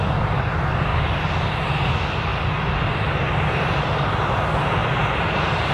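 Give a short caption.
Versatile 620 DeltaTrack tracked tractor's diesel engine running steadily under load while it pulls a high-speed disc through corn stalks. The engine drone sits under a steady rushing noise from the disc working the soil.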